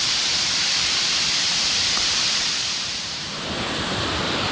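Steady rush of a waterfall's falling water. It dips briefly about three and a half seconds in, then comes back with a lower, fuller sound.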